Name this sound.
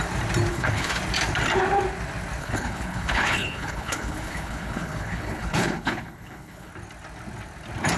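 diesel engine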